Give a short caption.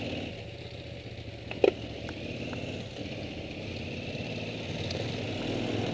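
Motorcycle engine running steadily while riding up a gravel track, heard from the bike itself.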